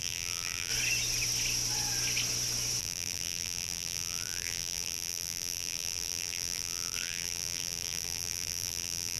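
Outdoor ambience: a steady high-pitched insect drone, a bird giving a short rising whistled note about every three seconds, and a low steady hum underneath.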